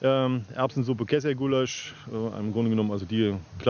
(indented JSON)
{
  "title": "an der b 4 - feldkueche",
  "date": "2009-08-08 22:30:00",
  "description": "Produktion: Deutschlandradio Kultur/Norddeutscher Rundfunk 2009",
  "latitude": "51.64",
  "longitude": "10.70",
  "altitude": "583",
  "timezone": "Europe/Berlin"
}